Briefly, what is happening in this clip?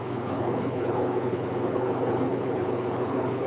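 Steady running noise of H0-scale model trains moving over the layout's track: a constant whirring hum.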